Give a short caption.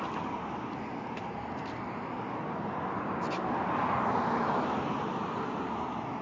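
Road traffic noise, a vehicle passing close by.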